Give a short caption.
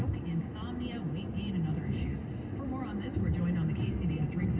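A talk-radio voice plays inside a moving car's cabin, thin and cut off in the highs, over the steady road and engine noise of the car driving at speed.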